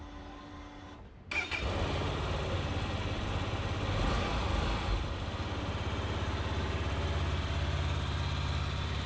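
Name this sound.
motorcycle engine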